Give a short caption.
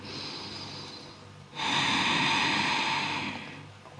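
A person breathing deeply and audibly, several slow, long breaths in and out.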